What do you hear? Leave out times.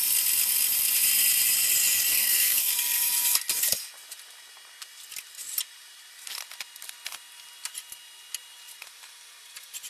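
Horizontal metal-cutting bandsaw cutting square steel tubing.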